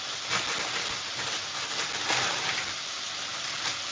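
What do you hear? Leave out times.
Chopped onions and sweet peppers sizzling in an aluminium pot.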